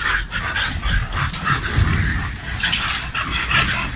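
Several dogs whimpering and panting in quick, short bursts.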